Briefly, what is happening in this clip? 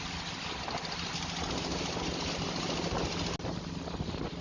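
A small boat's engine running steadily under way, with water rushing past the hull.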